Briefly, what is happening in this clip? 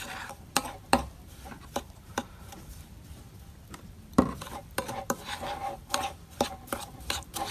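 Metal tablespoon stirring and scraping a damp, gritty mix of baking soda, citric acid and olive oil in a glass bowl, with irregular clinks and scrapes of the spoon against the glass.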